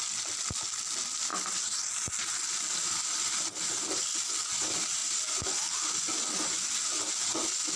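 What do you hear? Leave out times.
Chopped tomatoes and sliced onions sizzling in hot oil in a metal pan, stirred with a metal slotted spoon that scrapes against the pan again and again over a steady frying hiss.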